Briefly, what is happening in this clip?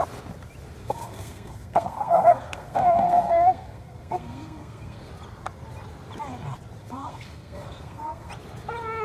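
German shepherd puppy barking in short, loud bursts.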